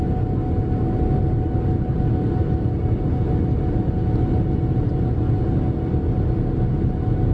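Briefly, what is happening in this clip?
Boeing 787-9 cabin noise during the climb after takeoff: the Rolls-Royce Trent 1000 engines at climb power make a steady, heavy rumble with a thin steady whine above it, heard from inside the cabin.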